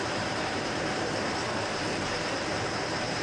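A parked tour coach's engine idling: a steady, continuous running noise with a thin high whine on top.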